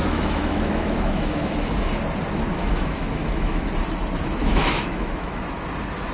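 Road noise of a car driving along: a steady low rumble of engine and tyres, with a brief louder rush of noise about four and a half seconds in.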